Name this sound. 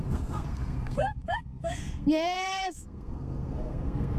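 human voice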